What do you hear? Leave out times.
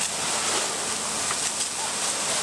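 Tractor on fire: a steady rushing hiss of flames with a few scattered crackles and pops.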